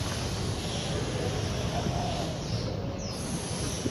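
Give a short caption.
Steady outdoor background noise with no clear single source.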